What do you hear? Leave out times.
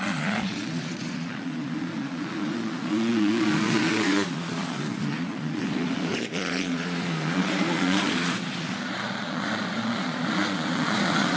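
Several MX2 motocross bikes racing on a dirt track, their engines revving up and down over and over as the riders accelerate, shift and back off, with more than one bike heard at once.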